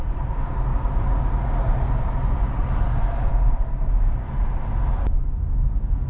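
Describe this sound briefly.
Car driving on the road, a steady engine and tyre rumble.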